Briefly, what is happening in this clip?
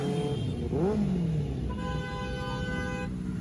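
Benelli 600i's inline-four engine through an Ixil aftermarket exhaust, revving up in long pulls and dropping back as the throttle closes or it shifts, again and again.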